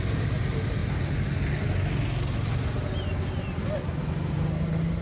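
A vehicle engine running with a steady low hum over a low rumble.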